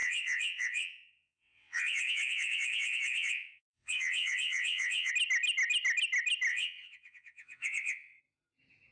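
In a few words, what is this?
bulbul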